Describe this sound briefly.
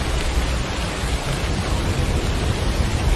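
Steady rain, an even hiss without a break.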